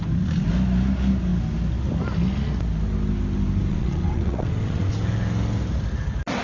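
Engines of compact hobby stock race cars running at low speed as the cars roll slowly past, the pitch shifting a little as they move. Near the end the sound cuts off sharply to a different engine sound with more hiss.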